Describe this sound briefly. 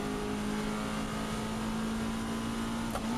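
Lotus Elise engine heard from inside the cabin, running at a steady, fairly constant pitch on track.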